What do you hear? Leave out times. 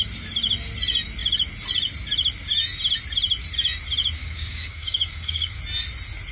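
Night chorus of crickets and other insects: steady high-pitched trilling.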